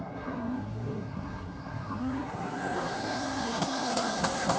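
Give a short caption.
Turbocharged Chevrolet Silverado drift truck's engine revving up and down over and over at high revs while drifting, with tires skidding.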